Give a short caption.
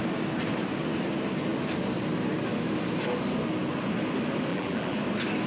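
JCB 3DX backhoe loader's diesel engine running steadily under load as the backhoe digs, with a few sharp knocks of the bucket against stones.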